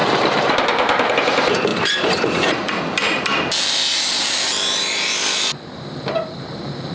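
Power hammer pounding red-hot steel in rapid blows, then a grinding wheel hissing against steel for about two seconds. Quieter shop sounds follow before the sound cuts off to silence near the end.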